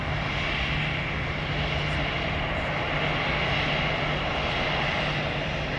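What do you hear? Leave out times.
Airbus A320-family airliner's jet engines running at low taxi power.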